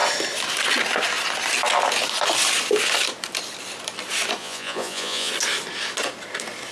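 Patterned paper being handled, folded and pressed flat on a craft mat: light rustles, taps and rubbing, busiest in the first three seconds, then sparser and quieter.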